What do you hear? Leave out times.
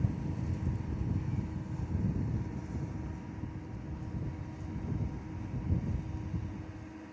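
Jet airliner's engines at takeoff power heard from far off across the airfield: a low, rough rumble that swells and fades, over a steady hum.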